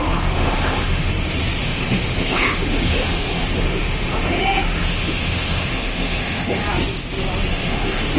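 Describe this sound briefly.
Electric commuter train running, heard from inside the carriage.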